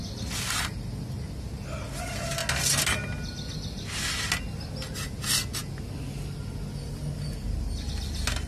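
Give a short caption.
Short, scattered handling sounds as a hand turns a wet fish on a steel plate, with birds chirping faintly in the background.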